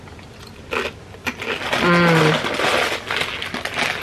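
Close-up eating sounds: crunching and chewing of a fried wonton chip, with a short hummed "mm" of enjoyment about two seconds in.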